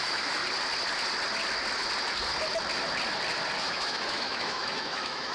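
A large congregation applauding: steady, dense clapping that begins to die away near the end.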